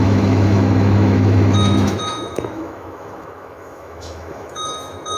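LG MJEN326UH microwave oven running with a steady low hum and fan noise, which stops about two seconds in. Short high key beeps from the control panel come just before and after the stop, a single click follows, and two more beeps sound near the end as the buttons are pressed.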